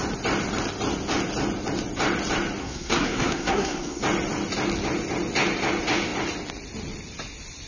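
Hammer blows on metal in a truck-body workshop, irregular and several a second, easing off about six seconds in, over a steady low hum.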